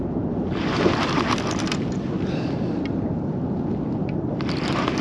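Steady rushing of wind and fast river water, broken twice by bursts of rapid clicking, about half a second in and again near the end.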